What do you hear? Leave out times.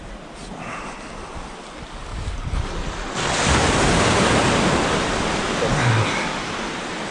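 Surf breaking on a sandy beach.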